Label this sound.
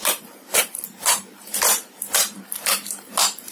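slime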